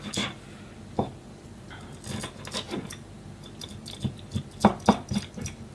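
Kitchen knife clicking and scraping on a plastic cutting board while small fish are headed and gutted: scattered light knocks, with two sharper knocks close together about four and a half seconds in.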